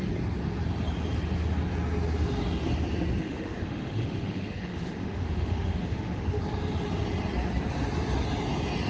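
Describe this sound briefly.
Double-stack intermodal freight cars rolling past close by: a steady rumble of steel wheels on the rails, with faint high wheel squeal.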